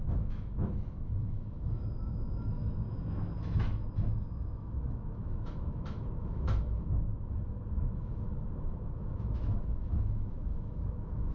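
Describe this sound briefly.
Tram running along the track, heard from inside the car: a steady low rumble with frequent sharp clacks as the wheels pass over rail joints and switches.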